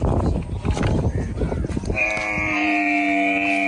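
Dromedary camel calling: irregular low grumbling for the first half, then one long, steady moan from about halfway through.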